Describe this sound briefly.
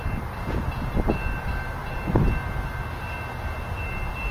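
Wind buffeting the microphone, a low rumble with irregular gusty thumps. Behind it sit a few faint, steady high-pitched tones.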